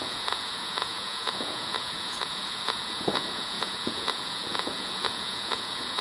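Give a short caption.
P-SB7 Spirit Box sweeping the AM radio band.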